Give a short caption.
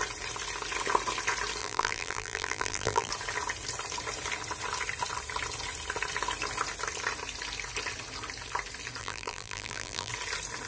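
Hot oil sizzling and spitting around popcorn kernels in a steel pot on the stove: a dense, steady crackle with many small sharp ticks.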